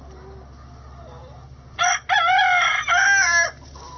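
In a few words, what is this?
rooster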